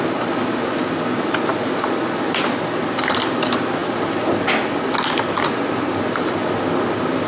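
Computer keyboard being typed on slowly, a dozen or so separate key clicks coming singly and in short clusters, over a steady faint room hiss.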